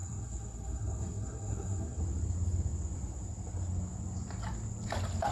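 Insects, crickets or similar, giving a steady high-pitched drone over a low background rumble, with a faint brief sound about five seconds in.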